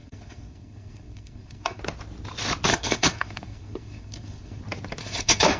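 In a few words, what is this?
car parts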